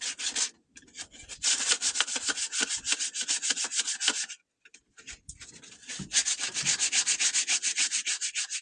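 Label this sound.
sanding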